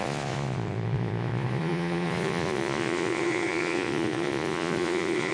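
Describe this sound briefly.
Ferrari LaFerrari's V12 engine running at low revs.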